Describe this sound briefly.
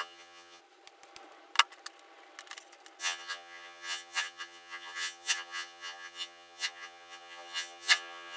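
Scissors cutting thin grey cardboard: irregular sharp snips and clicks, with cut pieces handled and set down on a cutting mat.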